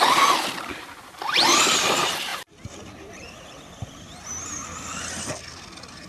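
Brushless electric motor of a Thunder Tiger Sparrowhawk XXT 1:10 RC truggy on a 3S LiPo whining as it revs up and down twice, then a sudden cut about two and a half seconds in; after that the motor whine is fainter.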